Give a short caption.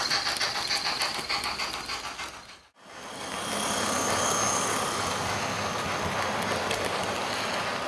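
H0-scale model trains running on a layout: a steady steam-locomotive hiss from the sound-equipped models, with fast clatter of small wheels over the track.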